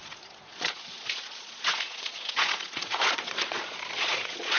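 Irregular rustling and crunching close to the microphone: gear and the camera being handled and moved about, with steps in between.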